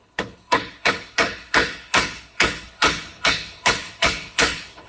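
Soft-faced mallet tapping a wooden dowel against a ball screw bearing in its support block: about a dozen even, sharp taps, a little under three a second. The taps nudge the bearing inward so the ball screw's retaining C-clip can seat in its groove.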